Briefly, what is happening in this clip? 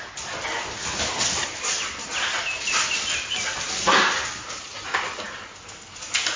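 Dogs playing rough, with barks and high puppy yips.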